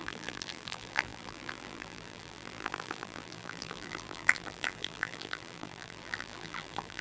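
A black cat chewing a whole feeder mouse fuzzy: faint, irregular clicks and crunches as it bites and chews.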